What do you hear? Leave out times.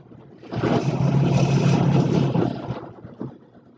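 Benchtop drill press drilling a series of holes in a bracket plate.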